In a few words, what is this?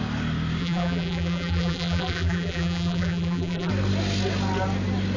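engine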